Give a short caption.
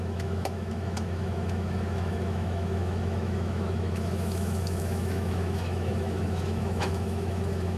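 Bhature deep-frying in a large kadai of hot oil, under a steady low hum that is the loudest sound throughout.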